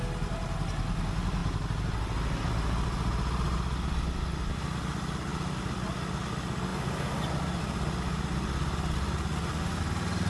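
Motorcycle riding in slow traffic: a steady low engine rumble mixed with road and wind noise. A fast, even ticking starts near the end.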